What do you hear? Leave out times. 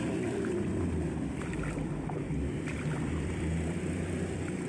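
Footsteps sloshing through the shallow water and mud of a flooded rice paddy, with a low rumble of wind on the microphone and scattered small clicks.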